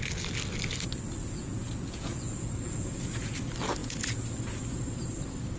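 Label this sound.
insects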